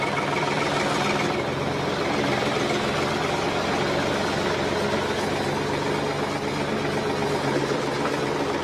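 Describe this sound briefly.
Combine harvester's engine and machinery running steadily under load, a dense mechanical drone with a rattling edge.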